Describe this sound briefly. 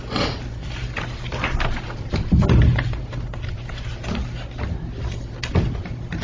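Sheets of paper rustling and being handled, with scattered knocks and bumps on the desk picked up by the desk microphones.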